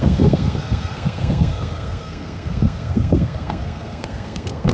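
Wind rumbling unevenly on the microphone, with light handling knocks and a sharp click near the end as the car's rear door and interior are handled.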